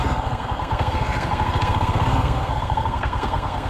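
Motorcycle engine running steadily at low speed, with an even low pulse, as the bike is ridden slowly.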